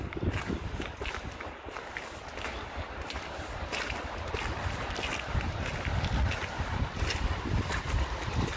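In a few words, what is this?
wind noise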